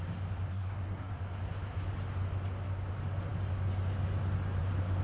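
A steady low mechanical hum over an even rumbling noise, like a large engine running at a constant speed.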